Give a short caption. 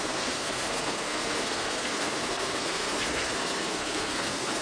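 Steady rain ambience, an even hiss of falling rain.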